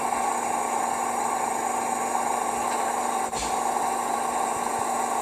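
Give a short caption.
Bosch Serie 8 front-loading washing machine running with a steady hum and hiss, its drum holding water.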